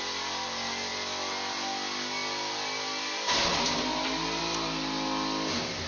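Vehicle engine drone heard from inside a car on a dashcam. About three and a half seconds in, a sudden loud harsh noise joins it for over two seconds, and then the sound cuts off abruptly shortly before the end.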